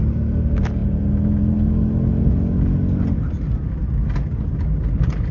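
Old Nissan saloon's engine running under way, heard from inside the cabin; its steady engine tone drops away about three seconds in, leaving a low rumble. The car is on CNG, whose setting the owner says is off, making it run choked. Near the end the car's horn gives one short toot.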